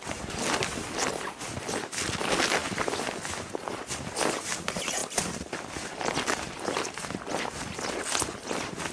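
Footsteps walking through fresh, deep snow, a steady pace of about two steps a second.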